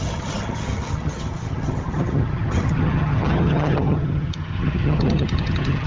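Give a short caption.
Wind buffeting the microphone of a camera riding on a moving bicycle, a rough, gusting rumble, with motorway traffic running alongside.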